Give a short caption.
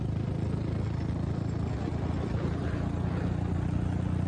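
Royal Enfield Bullet's single-cylinder engine running steadily under throttle at highway speed.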